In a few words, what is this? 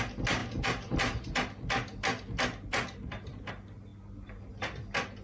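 wardrobe door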